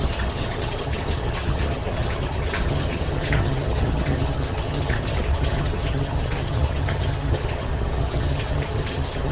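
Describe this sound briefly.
Rain falling in a storm, a steady hiss with many small drop taps, while gusts of wind buffet the microphone with an uneven low rumble.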